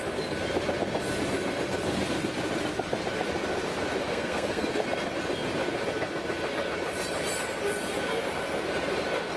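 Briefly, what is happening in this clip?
Freight train of covered grain hopper cars rolling steadily past at close range, with a continuous rumble and the clickety-clack of steel wheels over the rails.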